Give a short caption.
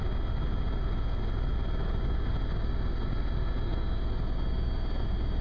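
Tour helicopter's engine and rotor running steadily, heard from inside the cabin: a loud, even rumble with a steady high whine on top.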